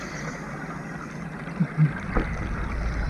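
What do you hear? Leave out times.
Underwater sound of surface-supplied divers breathing: a steady rushing of air and bubbles.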